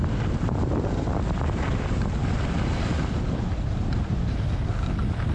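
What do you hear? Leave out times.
Wind rushing over the microphone of a skier's camera while skiing downhill, mixed with the hiss and scrape of skis on packed snow.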